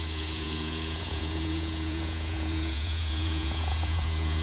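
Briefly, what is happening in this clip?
Mini cordless polisher running with a small foam pad on a gloss-black wing mirror cover.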